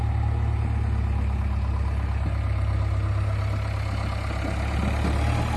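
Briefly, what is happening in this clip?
JCB 3DX backhoe loader's diesel engine running steadily, with a few sharp metallic knocks from the working machine.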